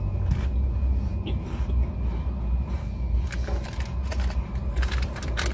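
Plastic wrapper of a packet of digestive biscuits crinkling and rustling as it is handled, starting about three and a half seconds in and getting denser toward the end, over a steady low rumble in the car cabin.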